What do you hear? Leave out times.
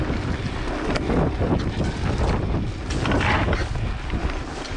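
Mountain bike riding down a dirt singletrack: wind buffeting the camera's microphone, with tyres rolling over the dirt and the bike rattling over bumps.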